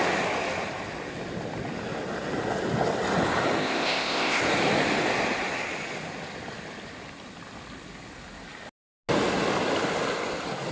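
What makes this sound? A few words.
sea waves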